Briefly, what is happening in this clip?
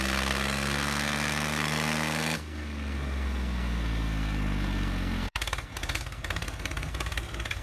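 Diesel tractor engines running hard under load, pulling against each other in a tug-of-war.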